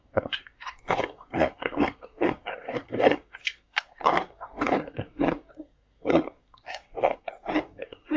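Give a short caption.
Loud, close-up chewing and crunching of stir-fried noodles with crisp vegetables such as carrot and green bean, in quick runs of crackly bites with short pauses.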